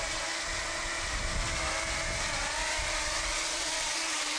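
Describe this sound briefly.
An engine running, its pitch wavering slightly, over a steady hiss and low rumble.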